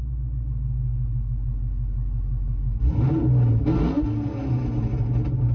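Modified car exhaust idling, then revved once about three seconds in, the pitch rising and sliding back down to idle.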